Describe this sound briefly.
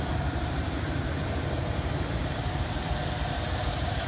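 1953 Chevrolet panel truck's inline-six engine being started.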